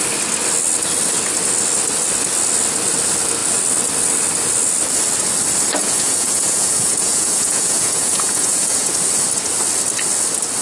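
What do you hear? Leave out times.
Steady high-pitched insect chorus.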